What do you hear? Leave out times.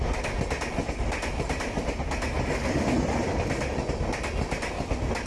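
Locomotive-hauled passenger coaches rolling past close by.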